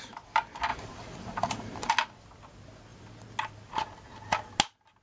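Hard plastic toy parts of a Playmobil pickup clicking and clattering as they are handled and fitted together by hand, a few sharp, irregularly spaced clicks. The sound cuts out suddenly for a moment near the end.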